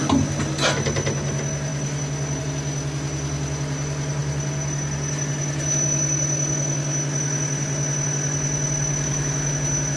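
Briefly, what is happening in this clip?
A 1988 Star RNC-10 CNC automatic lathe, powered up and humming steadily, with a low hum and several steady whining tones.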